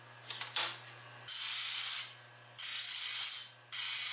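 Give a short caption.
Homemade bench sander driven by an old 1/4 hp, 1750 rpm single-phase washing-machine motor, humming steadily, while a knife blade is pressed against its spinning sanding disc in about fourteen short passes.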